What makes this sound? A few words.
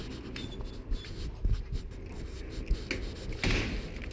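door and keys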